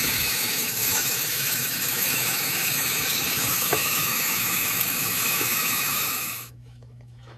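Kitchen faucet spray running over cut vegetables in a bowl in the sink: a steady hiss of water that cuts off suddenly near the end.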